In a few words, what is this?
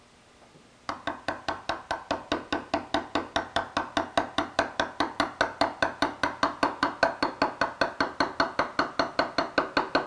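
hammer and chisel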